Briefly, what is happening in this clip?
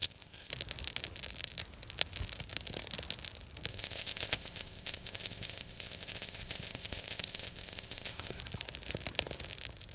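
A roaring wood campfire burning, its flames crackling and popping in a dense, irregular stream of sharp snaps.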